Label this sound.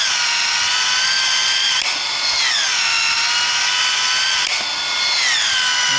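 PEX expansion tool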